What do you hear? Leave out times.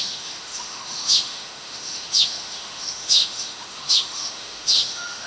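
Plain-backed sparrow chirping.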